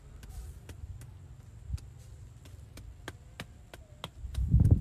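Charcoal fire crackling under skewered whole chickens: sharp, irregular pops about once or twice a second. A louder rumble comes in near the end.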